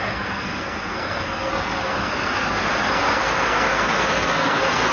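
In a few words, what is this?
tram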